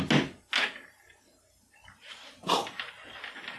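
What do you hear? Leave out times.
A man slurping a canned quail egg off a plate and trying to gulp it down whole. It is a string of short slurps, gulps and throat noises.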